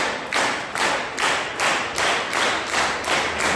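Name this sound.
applause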